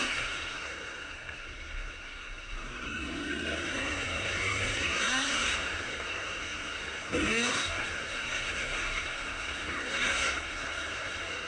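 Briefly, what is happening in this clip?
1995 Honda CR250R's single-cylinder two-stroke engine, fitted with Pro Circuit exhaust pipes, being ridden hard.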